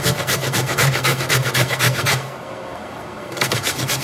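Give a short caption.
Peeled cassava root being grated by hand on a stainless-steel box grater.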